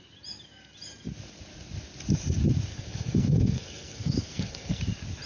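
Small birds chirping in short, high falling notes, with a run of low, irregular thumps and rumbling about halfway through.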